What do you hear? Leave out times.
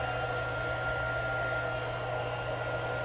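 Handheld craft heat tool blowing steadily, with a thin high whine over its fan, as it heats wet puff paint until the paint dries and puffs up.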